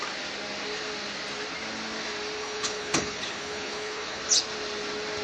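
Steady whirring hiss with a low hum, like a running fan or motor, under the room. A single knock about halfway through, and one short high lovebird chirp near the end.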